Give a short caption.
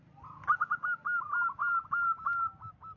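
Zebra dove (perkutut) cooing: phrase after phrase of quick, stuttering high coos with short pauses between them.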